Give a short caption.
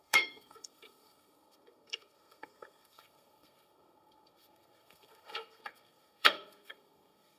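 Sharp metal-on-metal clanks and light clinks as a rear brake caliper is worked into position over the brake rotor.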